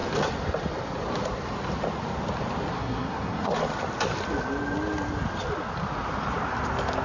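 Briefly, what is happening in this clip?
City street traffic.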